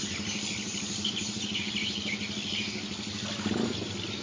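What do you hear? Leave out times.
A small engine running steadily at an even pitch.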